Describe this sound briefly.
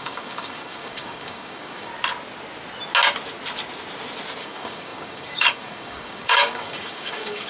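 Pizza dough being mixed by hand in a stainless steel bowl.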